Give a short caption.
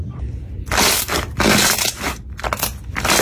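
Hands squeezing, stretching and pressing slime, making repeated crackling, crinkly squishes.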